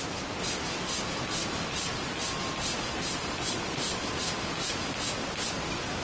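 Prismacolor coloured pencil scratching on paper in short, quick flicking strokes, about two or three a second, stopping shortly before the end.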